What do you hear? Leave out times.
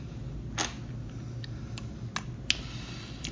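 A few scattered light clicks and ticks.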